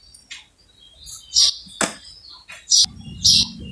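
Small birds chirping in short, high-pitched bursts, with a single sharp click about two seconds in and a low steady hum coming in about three seconds in.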